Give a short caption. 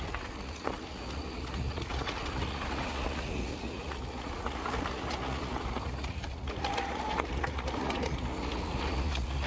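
Electric mountain bike descending a gravel trail: tyres rolling and crunching over gravel, the bike rattling over bumps, and wind buffeting the microphone. A few brief squeaks come through.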